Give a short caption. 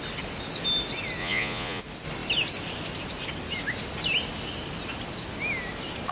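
Small birds chirping, many short high notes and quick falling calls scattered irregularly throughout, over a steady outdoor background hiss.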